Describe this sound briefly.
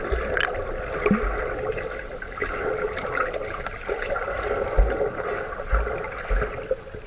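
Muffled water sloshing and bubbling heard through an underwater camera as a swimmer moves through the pool, with a few sharp clicks and knocks.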